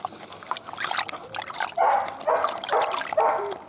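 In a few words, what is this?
animal calls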